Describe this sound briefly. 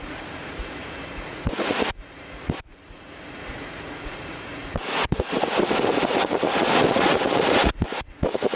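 Crackling static with sharp clicks and abrupt dropouts, cutting in and out irregularly over the steady cabin noise of a Cessna 150 in flight.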